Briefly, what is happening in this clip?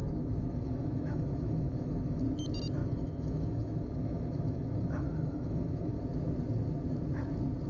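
Steady low rumble of wind and road noise on the microphone while riding a bicycle, with a few brief high ticks scattered through.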